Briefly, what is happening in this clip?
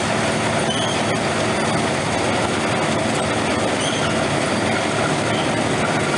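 Old self-propelled combine harvester running steadily while threshing grain: a loud, even mechanical noise of engine and threshing works.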